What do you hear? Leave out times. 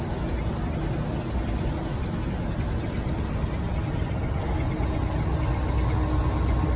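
Semi truck's engine and road noise heard from inside the cab while driving at highway speed.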